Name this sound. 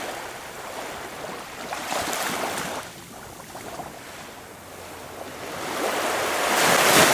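waves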